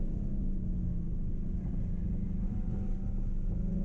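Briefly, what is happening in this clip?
2015 Mustang GT's 5.0 V8, fitted with long-tube headers, X-pipe and Borla ATAK mufflers, heard from inside the cabin at speed.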